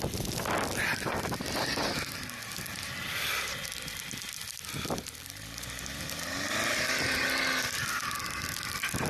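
Land Rover Defender turbo-diesel engine pulling through deep snow, its revs climbing in the second half, under gusty wind noise on the microphone.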